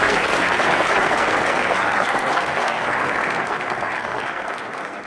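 Audience applauding: many hands clapping at once, starting abruptly, holding steady and then slowly fading near the end.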